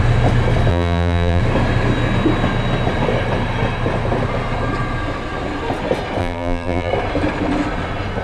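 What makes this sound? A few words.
diesel train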